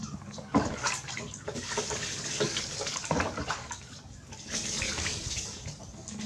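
Water poured from a plastic bowl over a wet baby monkey, splashing onto a tiled floor, in several bouts with a few sharp splashes between them as the bowl is dipped again.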